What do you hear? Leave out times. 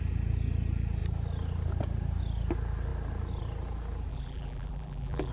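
Diesel engine of an on-track maintenance-of-way machine idling with a steady low drone.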